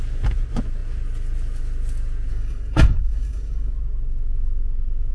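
Low steady rumble of a vehicle on the move, with a few light knocks about half a second in and one sharp, louder thump about three seconds in.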